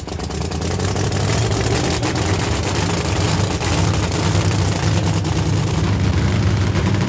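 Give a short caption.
Supercharged nitro funny car drag racing engine running loud.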